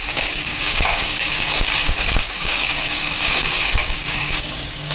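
Sliced onions, green chilies, garlic and ginger sizzling in hot oil in a stainless steel kadai, stirred with a metal spoon that scrapes and knocks against the pan several times. The sizzle eases and the stirring stops near the end.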